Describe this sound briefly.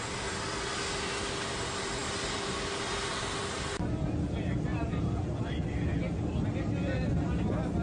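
Jet aircraft running on an airport apron, heard in several cuts.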